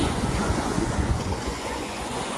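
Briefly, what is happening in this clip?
Sea waves breaking and washing up a sandy shore.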